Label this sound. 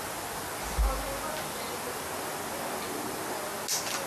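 line cutter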